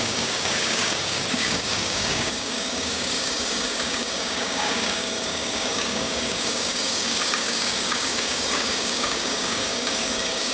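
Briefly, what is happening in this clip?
A shop vacuum runs steadily, sucking up dust from a stone floor.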